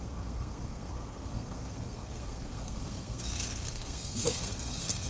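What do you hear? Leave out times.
Low steady outdoor background.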